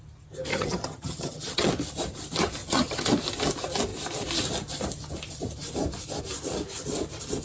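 A hand rubbing and pressing loose paper wallpaper flat against a wall, smoothing down a cracked section freshly glued with liquid nails. It is a run of scraping, rustling strokes that starts about half a second in and stops about a second before the end.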